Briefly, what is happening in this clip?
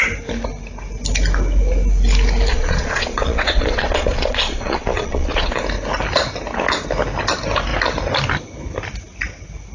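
Fingers pulling apart pieces of roast chicken.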